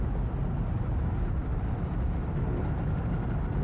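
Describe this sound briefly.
Motorcycle riding in traffic heard through an action camera's mic: a steady, loud rumble of wind and engine noise.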